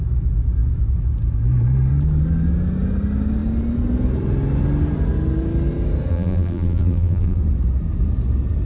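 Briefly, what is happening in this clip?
The 5.2-litre V12 of a 1989 Lamborghini Countach 25th Anniversary, heard from inside the cabin while driving. Over a constant low rumble.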